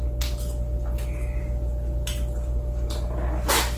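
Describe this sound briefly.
Close-up mouth sounds of someone chewing a meatball: a few soft, wet smacks and breaths at irregular intervals over a steady low hum.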